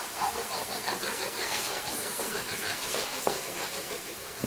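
Plastic squeeze bottle of wood glue being squeezed, with soft irregular squishing and sputtering as a bead of glue is laid on plywood; a sharp click near the end.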